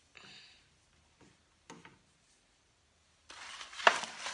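Cardboard packaging being handled: a few faint knocks and rustles, then, about three and a half seconds in, a louder stretch of cardboard rubbing and rustling with a couple of sharp knocks.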